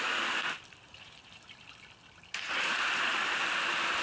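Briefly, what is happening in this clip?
Garden hose spraying water onto a plastic tray, a steady hiss of spray and splashing.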